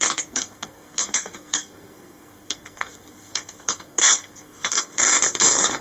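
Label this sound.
plastic film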